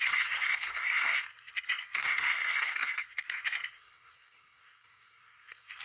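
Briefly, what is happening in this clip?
Fast Isar river water sloshing and gurgling against a camera held at the water surface.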